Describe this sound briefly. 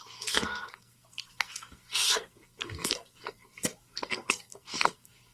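A person chewing a mouthful of Whopper burger close to the microphone: a run of irregular short crunches and mouth clicks.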